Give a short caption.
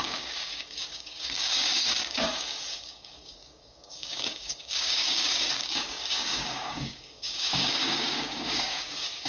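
Sponge scrubbing a thick, wet cleanser paste around a sink bowl: uneven squishing and rubbing strokes, with a few sharp smacks along the way.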